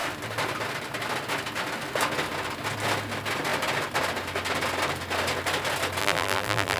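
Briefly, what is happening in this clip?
Rain falling on a vehicle's roof and windscreen, heard from inside the cab as many scattered sharp taps, over the low steady hum of an idling engine.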